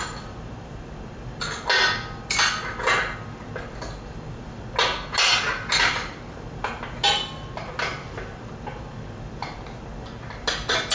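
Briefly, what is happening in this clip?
Irregular metallic clicks and clinks of a wrench working a bolt and nut on a steel weight-bench frame while it is tightened, ending with a sharp metal clank that rings briefly.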